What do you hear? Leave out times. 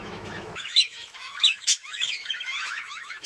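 A flock of budgerigars chattering and chirping, with many short high calls overlapping.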